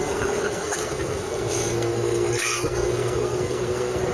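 Steady engine and road noise inside a moving car's cabin, a continuous hum under a noisy hiss. A brief hiss sounds a little past halfway.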